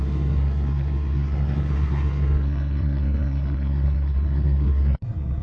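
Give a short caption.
Car engine and road noise heard from inside the cabin while driving: a steady low drone.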